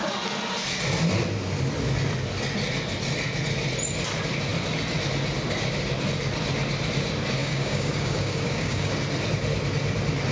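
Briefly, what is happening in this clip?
Carbureted Chevy 383 stroker small-block V8 with a hydraulic roller cam running on an engine dynamometer. It idles steadily at about 800 rpm.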